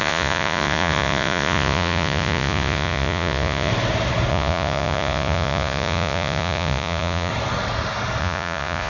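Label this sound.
tractor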